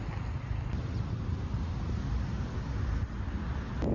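Outdoor street noise: a steady, loud low rumble of road traffic and wind on the phone's microphone. About four seconds in, the sound changes abruptly.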